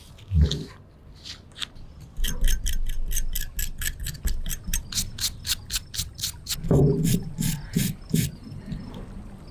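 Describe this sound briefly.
Hands and pliers working on a corroded toy tractor model.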